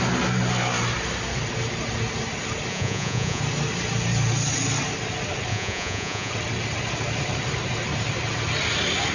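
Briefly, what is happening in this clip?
Motor vehicle engines going past, their noise swelling and fading several times over a steady background hum.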